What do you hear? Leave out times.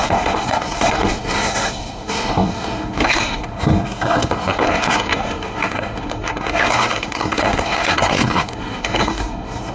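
Plastic shrink-wrap and foil card packs crinkling and tearing as a sealed hobby box of trading cards is unwrapped and emptied. The crackling comes in irregular bursts, with sharp knocks and clicks between them.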